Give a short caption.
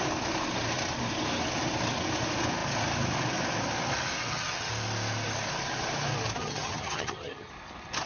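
Engine-driven powered rescue equipment running.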